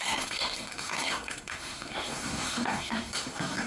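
A wooden spatula and a ceramic serving dish knocking and scraping against a nonstick frying pan as crisp-fried okra is tipped into a yogurt mixture and stirred in, with irregular clinks and scrapes.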